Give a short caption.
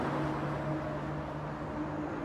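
Road traffic.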